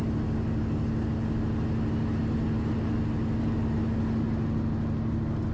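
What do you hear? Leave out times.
Vehicle engine running steadily with road noise, heard from inside the cab on a wet highway.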